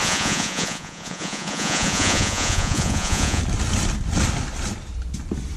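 Crumpled kraft packing paper crinkling and rustling as it is pulled out of a cardboard shipping box, with a deeper rumble joining about one and a half seconds in.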